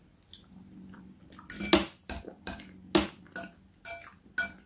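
Metal fork clinking and scraping against a china dinner plate, picking up food: a run of sharp clinks, roughly two a second, starting about two seconds in.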